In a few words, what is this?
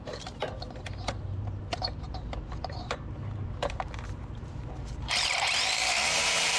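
cordless ratchet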